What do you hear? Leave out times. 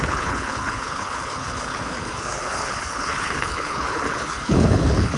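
Wind buffeting the microphone, with road and tyre noise from a moving electric dirt bike.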